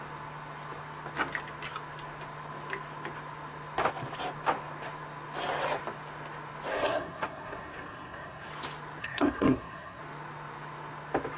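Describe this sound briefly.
A steel ruler and a leather template being handled and moved on a cutting mat.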